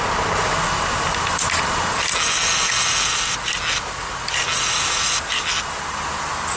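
Scratching and rustling with a few sharp clicks, from about one and a half seconds in until about five and a half seconds in: a woodpecker tugging old moss and wool nesting material out of a wooden nest box, its bill and claws scraping the wood.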